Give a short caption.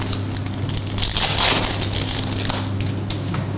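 Glossy foil trading cards rustling and scraping against each other as they are slid and shuffled by hand, with a few light clicks.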